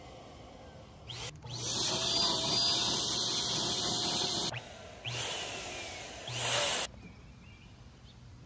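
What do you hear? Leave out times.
Small electric air pump inflating a vinyl inflatable kayak through a hose, its motor whine sagging and recovering in pitch as the load changes.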